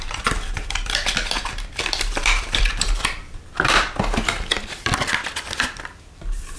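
Cardboard and plastic retail packaging being handled and pried open by hand: an irregular run of scrapes, rustles and clicks, loudest about three and a half seconds in.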